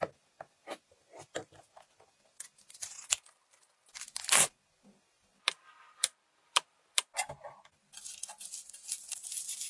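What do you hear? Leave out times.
Close-up kitchen prep sounds: a string of sharp taps and clicks of utensils and packaging on a wooden board, with crinkling and tearing, and the scrape of a blade through a block of hard cheese.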